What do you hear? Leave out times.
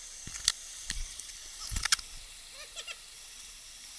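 Stream water flowing through a narrow rock canyon as a steady hiss, broken by sharp splashes and knocks as someone wades through it.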